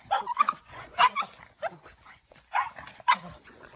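Small dogs, a Boston terrier among them, barking and yipping in play as they leap at a swung broom: about five short, sharp barks spread unevenly across a few seconds.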